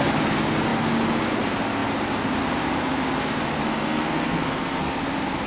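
A motor running steadily: a low hum under an even hiss.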